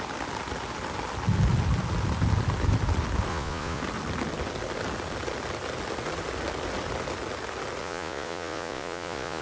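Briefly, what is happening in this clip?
Heavy rain falling steadily.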